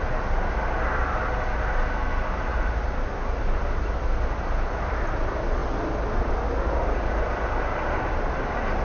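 Air-ambulance helicopter hovering low and settling toward the ground, its rotor and engines giving a steady noise with a deep rumble underneath.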